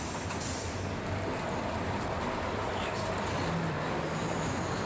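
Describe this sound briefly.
Steady street traffic noise with a vehicle engine running.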